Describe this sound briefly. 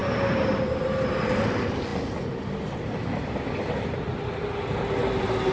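Electric commuter train running past close by, wheels rumbling on the rails. A motor whine falls steadily in pitch throughout, as the train slows.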